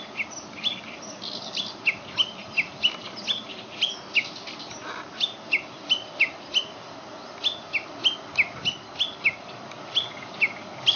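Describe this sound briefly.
Japanese bush warbler (uguisu) calling: one long whistle that slides slightly down in pitch.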